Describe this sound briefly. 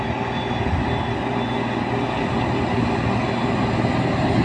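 Belarus MTZ-3022 tractor's diesel engine working steadily as it pulls an AKSh-7.2 tillage unit through the soil.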